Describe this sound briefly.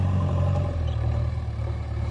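Diesel engines of a JCB 3DX backhoe loader and a Mahindra 575 farm tractor running steadily.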